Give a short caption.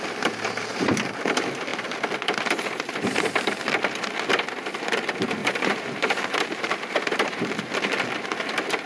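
Rain pattering on a car's roof and windshield, heard from inside the car, as a steady dense patter of small drop ticks.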